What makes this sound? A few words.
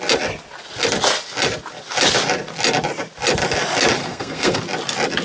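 footsteps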